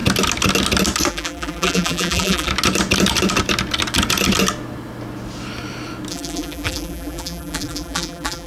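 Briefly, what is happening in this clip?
Royal Kludge RK61 mechanical keyboard with its stock ABS shine-through keycaps being typed on fast, a dense run of key clicks and clacks.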